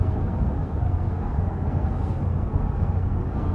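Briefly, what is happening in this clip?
A 1999 GMC Suburban's 5.7 L Vortec V8 pulling under acceleration on the road, a steady low drone. The engine has a tick that fades as it warms up, which the owner takes to be possibly a lifter rather than a rod.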